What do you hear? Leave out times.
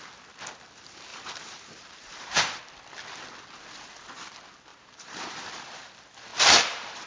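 Blue plastic tarp crackling and rustling in loud irregular bursts as it is pulled off a shelter's roof frame, preceded by a few sharp snaps as a knife cuts the cord lashing the tarp.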